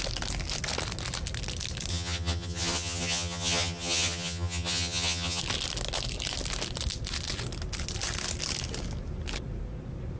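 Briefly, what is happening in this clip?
A clear plastic pen wrapper crinkling as it is handled and pulled open, almost without a break.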